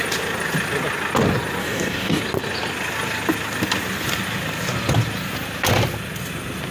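SUV's engine idling under several sharp thumps and clunks as people climb in with bags and a car door is shut. The loudest knocks come about 1.1 s in and near the end, then the sound cuts off suddenly.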